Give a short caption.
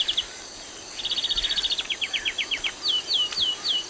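A bird calling repeatedly: quick runs of short, high chirps alternating with single downward-slurred whistles, over a faint outdoor hiss.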